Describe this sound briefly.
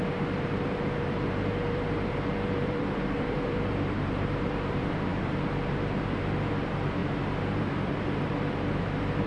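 A Madrid Metro train running: a steady, unbroken running noise.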